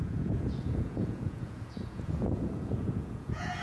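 Low rumbling with irregular knocks, then a karaoke backing track's instrumental intro begins about three and a half seconds in, with held notes.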